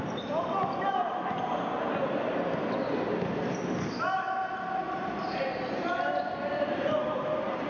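Basketballs bouncing on a gym floor, with several children's voices shouting and calling out, in a large echoing hall.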